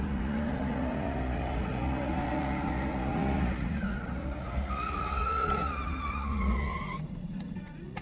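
A BMW E30 Touring's 2.8-litre inline-six, heard from inside the cabin, revs up and down through a drift, with the tyres squealing in a long slide in the second half. The engine and squeal drop away about seven seconds in. The engine is running short of full power because of sensor problems.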